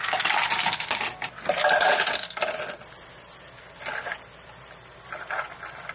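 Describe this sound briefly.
Ice cubes dropped into two plastic cups.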